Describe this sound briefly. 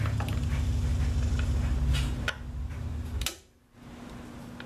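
Scattered metallic clicks and taps of a hand Torx driver on the T27 screws of a Harley-Davidson clutch inspection cover as they are broken loose.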